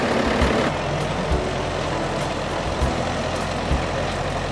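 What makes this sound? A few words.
diesel locomotive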